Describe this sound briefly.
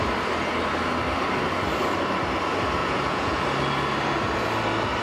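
Steady mechanical running noise with a low hum that comes and goes, from a radio-controlled scale model Case IH Steiger 600 Quadtrac tractor crawling on its tracks through loose dirt.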